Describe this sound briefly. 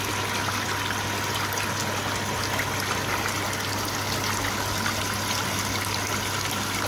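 Water running and trickling steadily into a koi pond, over a low steady hum.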